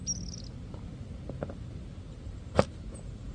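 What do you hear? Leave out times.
Cleaver chopping jengkol beans on a plastic cutting board.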